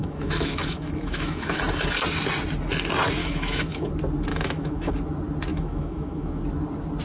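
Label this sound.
paper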